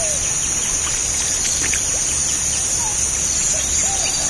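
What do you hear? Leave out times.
Forest ambience: a steady high-pitched insect drone.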